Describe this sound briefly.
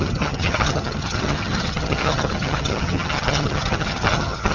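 Mountain bike descending a rough forest trail at speed: tyres rolling over dirt and rock with the bike rattling and knocking over bumps, under steady wind noise on the camera microphone.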